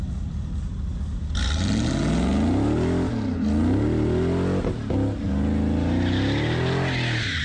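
Pickup truck's engine launching hard about one and a half seconds in and accelerating down the drag strip, revs climbing, dropping at two gear changes, then climbing again before it fades away about six seconds later.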